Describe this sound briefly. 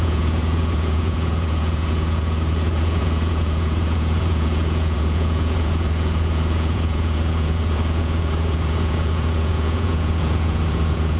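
Cessna 150's four-cylinder Continental O-200 engine and propeller running steadily in flight, heard inside the small cabin.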